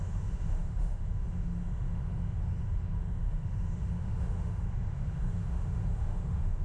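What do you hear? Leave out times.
TTC Line 1 Yonge subway train running through the tunnel, heard from inside the car: a loud, steady low rumble of wheels on rail.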